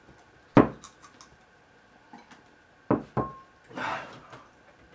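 Knocks of a ceramic bowl and hands on a wooden table: one sharp knock about a second in, two duller thumps close together about three seconds in, then a short rough breath.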